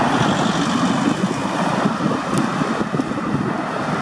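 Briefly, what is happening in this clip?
Road traffic passing on a street, including a heavy truck, with wind buffeting the microphone.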